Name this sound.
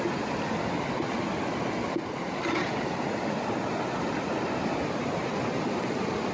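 river rapids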